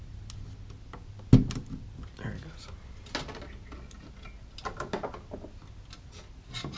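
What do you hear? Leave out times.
Scattered clicks, taps and rustles of hands handling a server motherboard and tucking fan cables under its CPU coolers.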